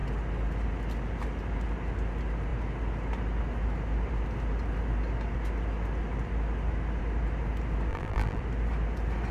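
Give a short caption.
Steady airliner cabin noise in flight: the even roar of the engines and airflow, with a deep rumble underneath.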